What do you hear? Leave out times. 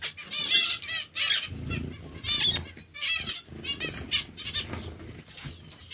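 Zebra finches bathing at a metal water bowl: wing-flapping and splashing thumps come again and again over a continuous chatter of many short chirping calls.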